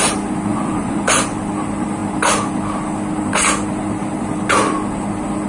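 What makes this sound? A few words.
breath puff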